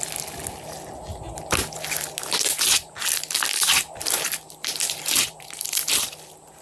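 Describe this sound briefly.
Hands kneading and squeezing glossy floam slime full of small foam beads.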